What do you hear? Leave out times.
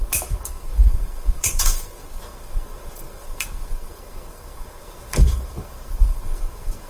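Hands working at a desk.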